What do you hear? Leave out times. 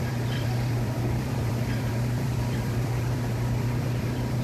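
Steady low mechanical hum with no change in pitch or level.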